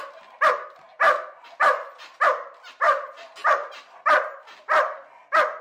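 Large black shepherd-type dog barking over and over at an even, steady pace, about three barks every two seconds.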